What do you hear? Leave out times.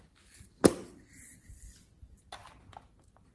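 Small plastic containers and lids being handled and pried open: a few sharp plastic snaps.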